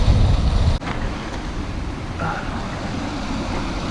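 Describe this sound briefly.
Water rushing over a dam spillway and tumbling down a rocky stream, a steady hiss, with wind buffeting the microphone.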